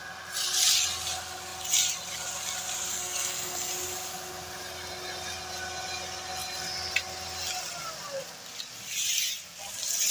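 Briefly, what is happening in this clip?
Massey Ferguson 385 tractor's diesel engine working under the load of a heavily stacked sugarcane trolley, its pitch steady.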